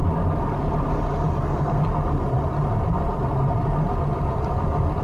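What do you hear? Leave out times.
Bass boat's outboard motor running under way, a steady low drone with wind and water noise over the hull.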